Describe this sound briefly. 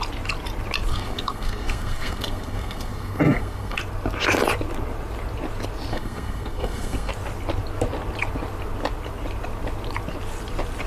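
A man chewing fish-head meat in curry sauce eaten by hand, with wet mouth smacks and clicks at irregular intervals, a few of them louder.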